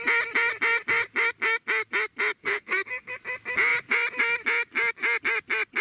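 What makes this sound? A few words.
duck call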